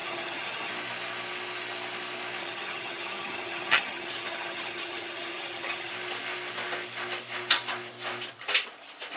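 Miele Touchtronic W3033 front-loading washer on its delicate wash: a steady motor hum as the drum turns, with the wet laundry flopping and splashing in the drum, growing louder and more frequent over the last few seconds. The motor cuts off about eight and a half seconds in, and the drum comes to rest after a few last splashes and knocks, pausing between the gentle tumbles of the delicate cycle.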